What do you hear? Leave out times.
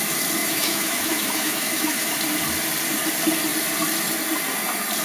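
Bathroom sink tap running steadily into the basin while the face is rinsed off after shaving.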